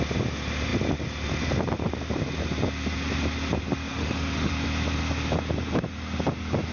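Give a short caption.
Auto rickshaw riding along a road, heard from inside the open cab: the engine drones steadily under a rush of wind, with frequent short rattles and knocks.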